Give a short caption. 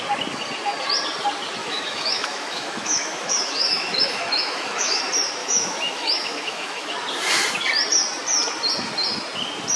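Small birds chirping over and over, short high notes often in quick runs of two or three, over a steady outdoor hiss.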